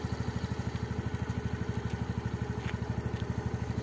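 Honda Activa scooter's small single-cylinder engine idling with a steady, rapid putter.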